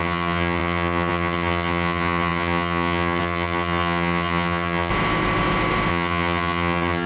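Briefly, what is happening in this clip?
Hydraulic power pack of a Biedenbach WABI-K.300 knuckleboom crane running under load with a steady, pitched hum.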